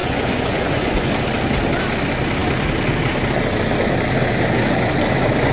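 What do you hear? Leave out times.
Large truck engine running steadily: a dense, even rumble.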